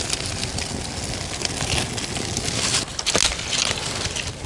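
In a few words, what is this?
campfire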